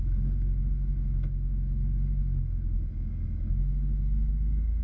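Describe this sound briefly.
Off-road vehicle engine running at low trail speed.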